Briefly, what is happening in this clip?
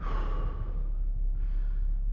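A person breathing hard.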